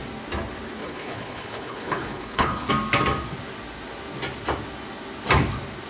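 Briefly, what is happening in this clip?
Scattered knocks and clanks as a custom-built aluminum radiator is handled and set into place against the car's metal front end, with a few brief light clicks between them.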